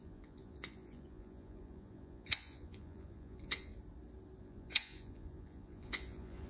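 Spyderco Shaman folding knife with titanium scales being worked open and shut, its blade snapping into place with a sharp metallic click. Five clicks come roughly every second and a quarter, the first one lighter.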